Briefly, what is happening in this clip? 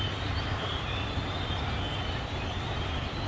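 Distant flock of white waterbirds calling faintly: a continuous high chatter of overlapping calls over a low steady rumble.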